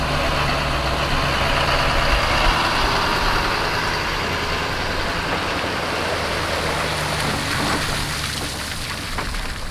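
A motor vehicle engine running steadily, with a broad hiss over it.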